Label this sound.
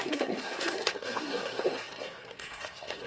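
fish splash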